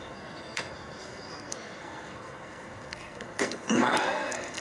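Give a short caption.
Allen key working the stock bar-end bolt on a motorcycle handlebar: scattered small metal clicks and ticks as the key turns.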